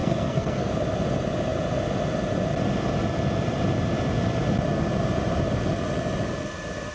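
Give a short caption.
Homemade hairdryer-fan jet engine burning butane: after a click.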